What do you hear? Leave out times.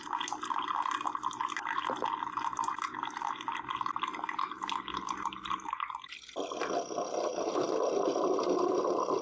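Keurig K-Slim single-serve coffee maker running a descale cycle.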